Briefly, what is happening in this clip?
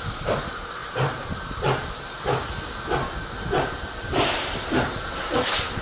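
NSWGR 59 class steam locomotive 5917 starting away.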